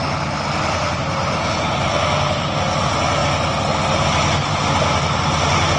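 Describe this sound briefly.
Ural-4320 6x6 truck's diesel engine running as the log-loaded truck crawls through deep mud, getting steadily louder as it comes closer.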